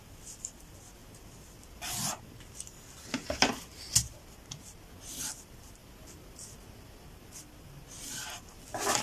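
Felt-tip marker drawing lines on pattern paper along a wooden set square, heard as several short scratchy strokes, with a light knock about halfway through.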